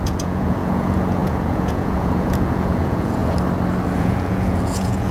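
A steady machine hum with a low drone, under a few faint clicks and rustles of a vinyl seat cover being handled and pressed down.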